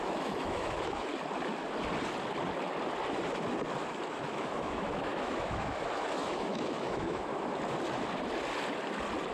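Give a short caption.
Shallow, stony river water rushing and splashing close to the microphone as someone wades across on foot.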